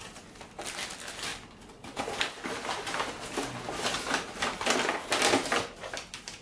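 Plastic produce bags and a paper bag crinkling and rustling in irregular bursts as packets are handled and pulled out of the bag, quieter for the last second or so.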